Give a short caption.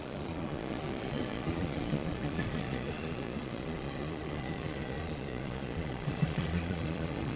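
Freight train of autorack and intermodal cars rolling past close by: a steady low rumble of steel wheels on the rails.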